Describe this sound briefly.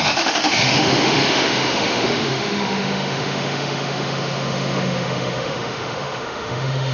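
A 2002 Ford Thunderbird's 3.9-litre V8 starting.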